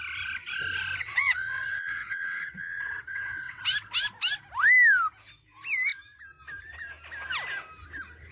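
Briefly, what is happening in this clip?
Black-throated laughingthrush singing a loud, varied run of clear whistled phrases. The notes swoop up and down.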